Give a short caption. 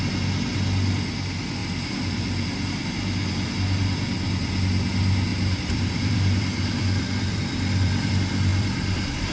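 Steady engine drone heard inside a moving car's cabin: a low throbbing note at a fairly constant pitch with no clear revving.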